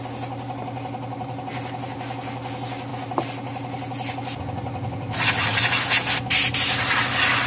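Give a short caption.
A steady machine hum, with a few light knocks.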